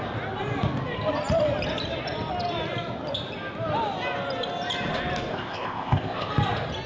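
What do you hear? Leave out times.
Live basketball game sound in a gymnasium: a ball bouncing on the hardwood court amid many overlapping crowd and player voices and shouts.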